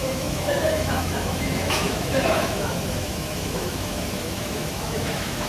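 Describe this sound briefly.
A steady hiss, with scattered light clicks and knocks of hands working a small sampling valve and bottle, and faint voices in the background.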